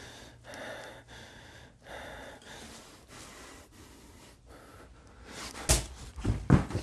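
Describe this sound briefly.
A person breathing hard in a steady rhythm while walking.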